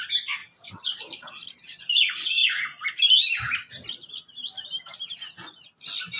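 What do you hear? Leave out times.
A mixed aviary flock of parakeets, lovebirds, cockatiels and other small cage birds chirping and squawking over one another, high and shrill.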